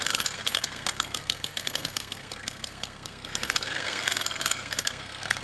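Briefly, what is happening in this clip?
Demolition hammer (jackhammer) chiselling into rock in a post hole: a rapid, steady hammering in bursts.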